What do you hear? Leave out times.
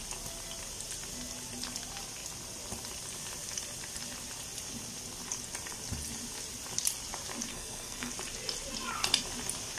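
Breadcrumb-coated stuffed pasta deep-frying in hot oil in an iron kadai.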